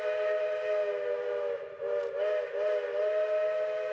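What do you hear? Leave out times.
Locomotive chime steam whistle blown in one long blast.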